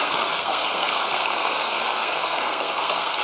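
Audience applause, a steady dense clatter of many hands clapping, starting to fade out near the end.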